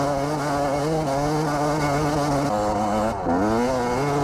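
Dirt bike engine running under load while the bike climbs a trail. Its pitch holds steady, steps down about two-thirds of the way in, dips briefly, then rises again.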